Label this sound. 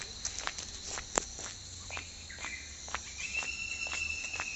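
footsteps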